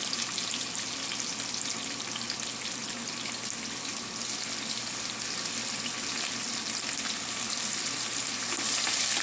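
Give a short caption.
Sliced onions sizzling as they fry in hot ghee in a stainless steel pot, stirred with a wooden spoon.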